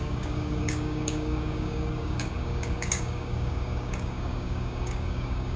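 Balisong butterfly knife (TheOne Alien) being fanned in the hand: short, sharp metallic clicks at irregular intervals, a cluster of them around three seconds in, as the handles and blade swing around the pivots and knock together, over a steady low hum.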